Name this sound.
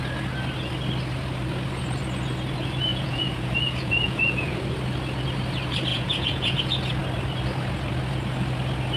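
bird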